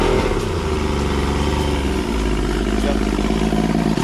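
Chrysler Force 85 three-cylinder two-stroke outboard running just after being started for the first time on its rebuilt carburettors, with the throttle worked by hand at the carburettor linkage. The note shifts about two seconds in, and near the end it falls into an uneven, pulsing run.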